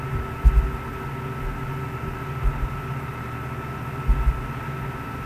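Steady background hum with a faint high whine, broken by a few dull low thumps.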